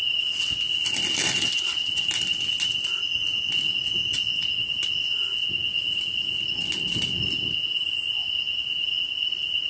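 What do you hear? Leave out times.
A steady high-pitched insect drone runs throughout.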